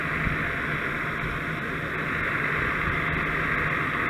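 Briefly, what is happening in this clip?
Fire engine's engine running steadily at the fireground, a constant mechanical drone.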